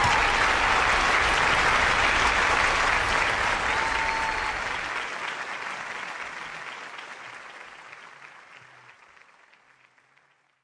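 Audience applauding, the applause fading out steadily to silence near the end.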